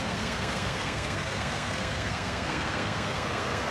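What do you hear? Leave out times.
Boeing 777 jet engines on the landing roll just after touchdown: a loud, steady rush of engine noise.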